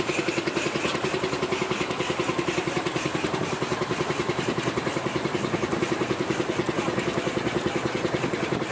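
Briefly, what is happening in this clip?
Portable steam engine running at a steady speed, with a rapid, even mechanical beat.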